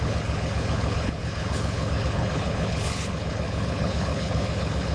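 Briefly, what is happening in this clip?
CSX freight train's diesel locomotives running slowly past, a steady heavy engine drone with a throbbing low rhythm.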